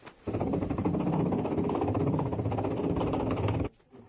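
A machine runs loudly with a fast, even rattle for about three seconds, starting and stopping abruptly.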